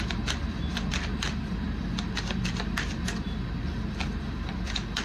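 A deck of cards being shuffled by hand: irregular light clicks and snaps as the cards slip and slap together, bunching up near the end.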